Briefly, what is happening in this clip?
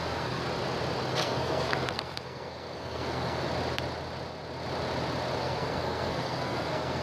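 2003 Chevrolet Trailblazer's Vortec engine running steadily at idle.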